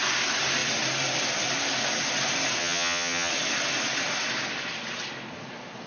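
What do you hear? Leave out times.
Wall-hung commercial toilet flushed by a chrome manual flushometer valve.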